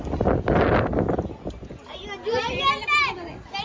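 A loud rush of wind buffeting the microphone for about the first second and a half, then people talking, one voice high-pitched.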